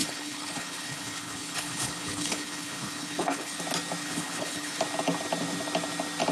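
A screwdriver turning a lug screw to fasten a snare drum lug to its wooden shell: scattered small clicks and light knocks of metal on metal and wood, the sharpest about three and a half and four seconds in. A steady low hum runs underneath.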